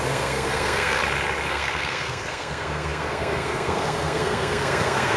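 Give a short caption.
Road traffic at a signalled intersection.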